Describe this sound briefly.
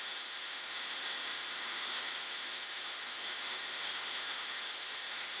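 Kemppi MIG welder's arc on .030" wire in short-arc transfer, set to roughly 200 inches a minute wire feed at about 100 amps on 110 V. One continuous weld.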